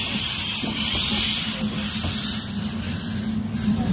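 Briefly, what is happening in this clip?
Narrow-gauge steam locomotive letting off steam.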